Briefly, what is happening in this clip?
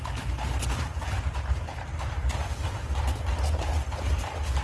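Hooves of a horse pulling an Amish buggy clip-clopping along the road, a continuous run of hoof clops over a steady low rumble.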